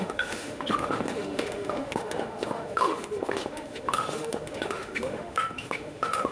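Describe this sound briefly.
Pickleball paddles hitting the hard plastic ball: many sharp pops scattered irregularly through the rallies, over people talking.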